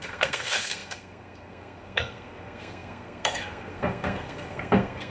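Metal spoon clinking and scraping against a frying pan while an omelette is worked loose from the pan bottom: a cluster of clatter at the start, a single click, then a run of separate clinks near the end.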